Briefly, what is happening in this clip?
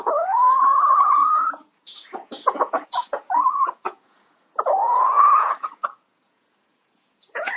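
Chickens calling.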